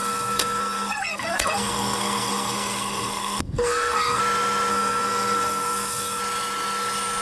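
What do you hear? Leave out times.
Small benchtop bandsaw running with a steady high whine while it cuts a taped-together wood carving blank.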